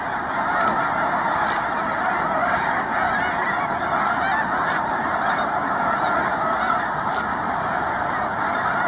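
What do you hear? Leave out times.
A huge flock of snow geese calling all together: a dense, unbroken din of overlapping honks.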